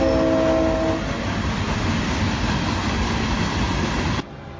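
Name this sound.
train horn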